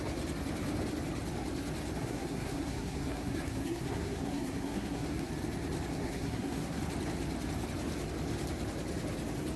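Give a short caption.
Combine harvester fitted with a corn header, its engine and machinery running steadily and loudly without change.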